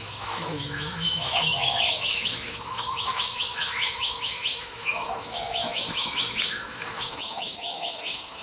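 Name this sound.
pitta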